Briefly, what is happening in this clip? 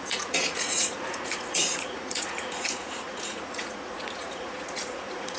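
Metal forks clinking and scraping on stainless steel plates as two people eat noodles, in irregular sharp clicks over a faint steady hum.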